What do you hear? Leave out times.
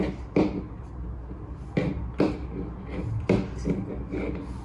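Jumper wires being pushed into a solderless breadboard and a small oval speaker handled on a tabletop: a string of irregular clicks and taps, about ten in all.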